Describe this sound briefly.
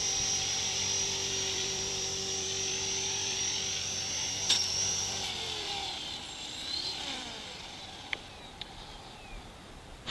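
Electric RC helicopter (T-Rex 450 clone) running, a steady motor whine and rotor hum.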